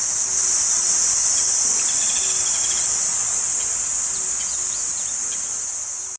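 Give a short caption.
A dense chorus of cicadas.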